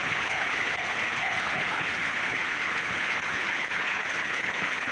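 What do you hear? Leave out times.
Torrential rain falling in a thunderstorm, a dense, steady hiss.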